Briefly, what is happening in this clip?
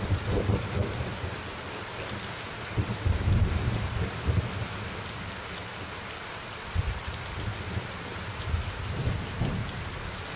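Steady rain falling.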